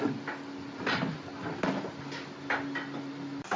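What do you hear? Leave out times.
An angle grinder with a sanding disc runs against log wood.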